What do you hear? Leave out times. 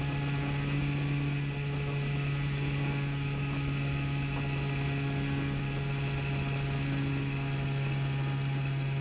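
Wind rushing past a model airplane gliding with its motor off.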